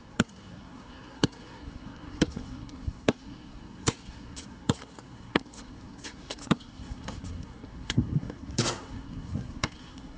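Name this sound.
basketball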